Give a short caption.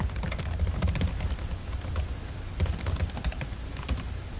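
Computer keyboard being typed on: irregular runs of quick keystroke clicks with short pauses between them, over a low steady hum.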